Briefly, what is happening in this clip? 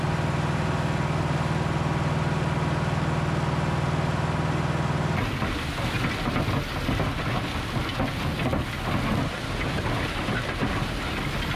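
Caterpillar 3208 V8 diesel of a White 4-225 four-wheel-drive tractor running steadily while pulling a disc harrow.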